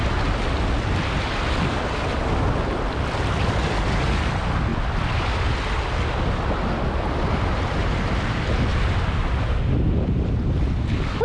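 Sea waves surging and breaking over rocks, with wind buffeting the microphone. Near the end, a single short pitched squeak sweeps once.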